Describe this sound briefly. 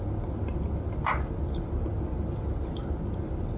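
A metal spoon clicking and scraping as it scoops kiwi flesh out of the skin, with quiet chewing of the fruit. The clicks are scattered and light.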